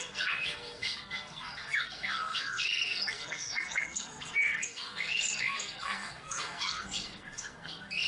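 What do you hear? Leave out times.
Eurasian bullfinch singing: a steady run of short chirps and whistled notes.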